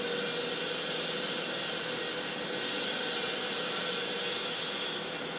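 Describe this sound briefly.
Marble-cutting saw with a diamond blade running with a steady motor whine.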